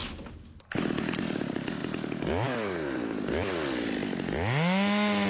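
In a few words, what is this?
chainsaw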